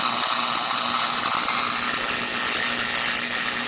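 High-voltage spark arcing continuously across the gap of a spark plug: a steady buzzing crackle. The spark is strong, driven through microwave-oven capacitors.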